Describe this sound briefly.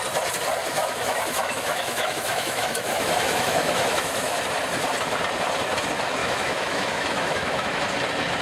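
Steam-hauled passenger train passing, its coach wheels clattering over the rail joints.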